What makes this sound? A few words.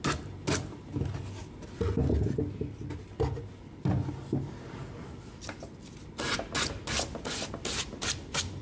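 sandpaper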